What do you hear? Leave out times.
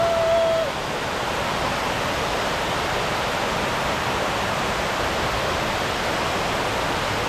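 Steady rush of Fukiware Falls, river water pouring over wide rock ledges and racing across the rock bed.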